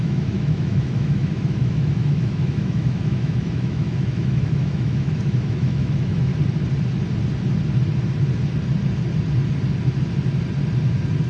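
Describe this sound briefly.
Steady rumble of an airliner cabin in flight, jet engine and airflow noise heard from a window seat, with the plane descending toward landing.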